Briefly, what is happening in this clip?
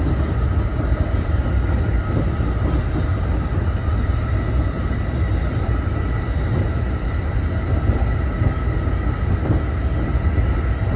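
JR East E231 series electric commuter train running along the line, heard from inside the leading car: a steady low rumble of wheels on rail.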